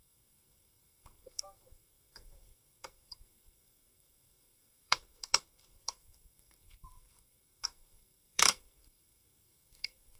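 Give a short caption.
Irregular small clicks and taps of hands and tools working on a laptop's plastic case during disassembly.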